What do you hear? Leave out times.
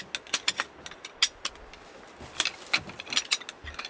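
A metal-legged folding camp chair being unfolded and its legs snapped into place: a dense run of sharp, irregular metal clicks and rattles.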